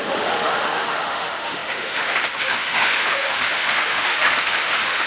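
Audience applauding and laughing in response to a comedian's punchline.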